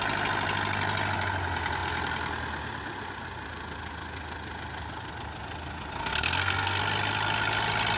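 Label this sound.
boat engine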